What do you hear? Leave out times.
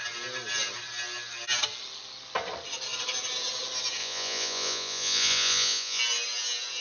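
Angle grinder with an abrasive disc grinding the cut edge of a Subaru 2.2 oil pan's stamped steel to bare metal, ready for welding: a scraping grind in on-and-off bursts over the motor's whine.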